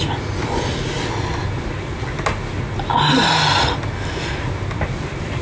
Sound effects > Human sounds and actions
In a quiet room, the sounds of intimacy carry a rhythm all their own—soft gasps layered with the gentle rustle of sheets, the creak of a bed frame, and the muted, fleshy cadence of bodies meeting. Each movement creates a subtle, steady sound: a low thud, skin against skin, building with intensity and easing again with breath. It’s not loud, but unmistakable—like the hush of a drumbeat slowed by closeness and intent, echoing in the stillness between us.